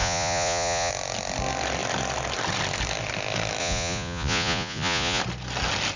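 A steady buzzing noise for about four seconds, then the crinkling of a clear plastic bag being handled.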